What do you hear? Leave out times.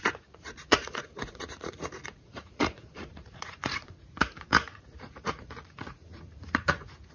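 Thin metal tool scraping pressed makeup powder out of the pans of a plastic toy makeup palette.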